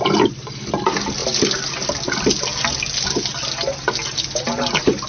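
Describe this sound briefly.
Marine toilet pumping fresh water through its bowl: water rushing and gurgling, with scattered clicks and a steady low hum underneath.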